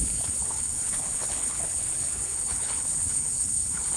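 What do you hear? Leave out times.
Steady, high-pitched chorus of insects that runs on without a break, with a few faint knocks now and then.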